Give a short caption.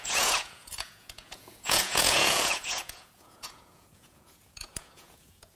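Metal tools clinking and knocking on a Honda J35 V6 engine as the fuel injectors and rails are pried off.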